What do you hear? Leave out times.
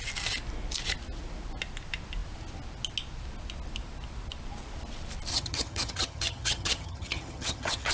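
Brush scrubbing a small metal part of a disassembled .22 rifle's action.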